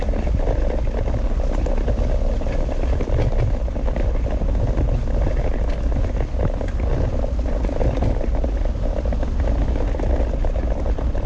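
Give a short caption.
Steady rumble of a dog scooter's wheels rolling fast over a grassy dirt track, with wind on the microphone and scattered light rattles.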